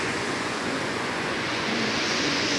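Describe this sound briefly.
Water pouring over a low weir and churning in the pool below: a steady rushing.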